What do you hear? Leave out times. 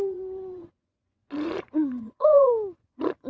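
A person's voice making truck-engine noises by mouth: a string of about six short hums, each sliding down in pitch.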